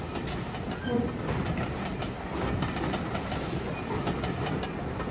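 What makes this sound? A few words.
train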